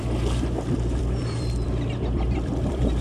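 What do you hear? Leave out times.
Sportfishing boat's engine running with a steady, low, pulsing drone, with faint short high chirps now and then above it.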